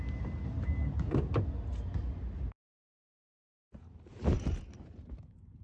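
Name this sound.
car interior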